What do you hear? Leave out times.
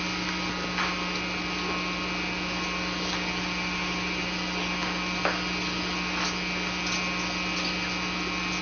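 Steady electrical hum with hiss, the kind of noise an old camcorder puts on videotape, with faint scattered clicks and small rustles.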